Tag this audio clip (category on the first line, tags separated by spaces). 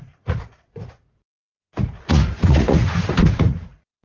Sound effects > Human sounds and actions
collapse crash drop dropping fall falls floor flooring ground impact slide-whistle swoon thud tumble wooden